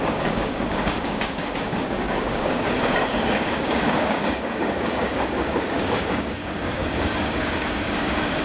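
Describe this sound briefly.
Freight cars rolling past with a steady rumble and clatter of wheels over the rail joints.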